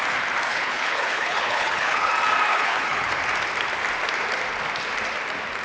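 Arena audience applauding steadily, the clapping slowly dying away near the end.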